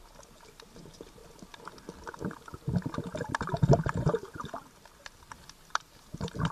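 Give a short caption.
Underwater water noise picked up by the camera, swelling and fading in several surges, with scattered sharp clicks.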